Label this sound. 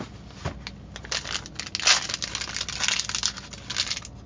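foil wrapper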